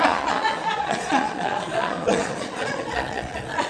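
People laughing: scattered chuckles and laughs from a small congregation and the preacher after a joke.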